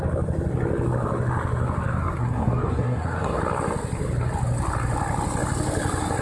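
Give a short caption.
Two-bladed Bell 205/212 (Huey-family) helicopter flying past on approach, its main rotor beating in a fast, steady thump along with the turbine's whine.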